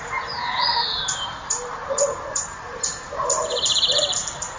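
Sparrow chirping: a string of short, high chirps, spaced out at first and coming quicker in the second half, with a brief trill about three and a half seconds in.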